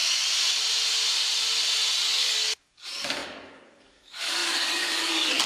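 Handheld power drill working into the bed frame's wood in three bursts. The first is a steady run of nearly three seconds that cuts off sharply, then two shorter runs each wind down as the trigger is let go.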